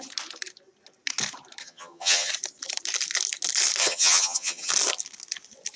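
Plastic wrapper of a 2016 Panini Absolute football card pack crinkling and tearing as it is opened by hand, in a run of crackly rustles that is loudest in the middle.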